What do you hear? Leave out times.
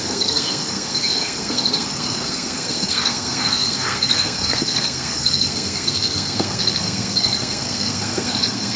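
Crickets chirping: a steady run of short, high, evenly repeated chirps over a continuous high insect hiss.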